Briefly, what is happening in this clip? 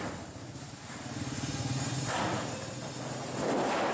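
A large thin galvanized steel sheet being handled and flexed by hand, giving about four loud rumbling swells of wobbling sheet metal, with a steady low hum underneath.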